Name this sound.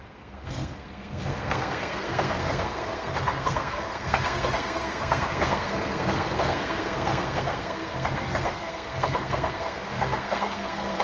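train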